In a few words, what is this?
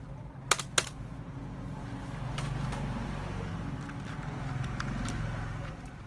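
hardware handling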